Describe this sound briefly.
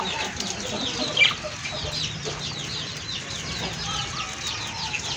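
Aseel hens clucking softly and repeatedly as they feed, over constant high-pitched chirping, with a few sharp knocks.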